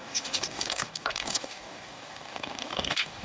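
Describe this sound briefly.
Metal hand tools clinking and scraping on the bolts and steel plate of a motor mount.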